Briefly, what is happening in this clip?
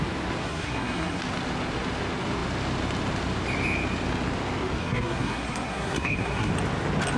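Steady road and engine rumble of a car driving along a street, with wind buffeting a microphone held out of the car window.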